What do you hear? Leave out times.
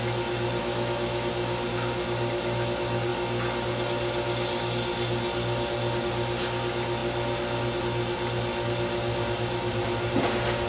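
Steady electrical hum, with a few faint ticks.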